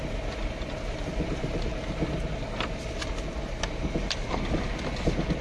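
Vehicle engine running steadily as it drives slowly, heard from inside the cabin, with a few sharp clicks and rattles. The loudest click comes about four seconds in.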